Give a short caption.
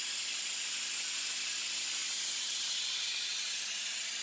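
A steady, loud hiss.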